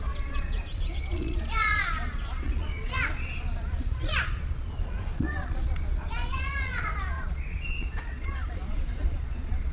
stereofeldaufnahmen im mai 08 - morgens
project: klang raum garten/ sound in public spaces - in & outdoor nearfield recordings